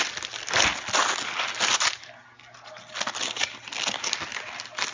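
Gift-wrapping paper crinkling and rustling as a wrapped box is picked up and handled, with a short lull a little after two seconds in before the crinkling picks up again.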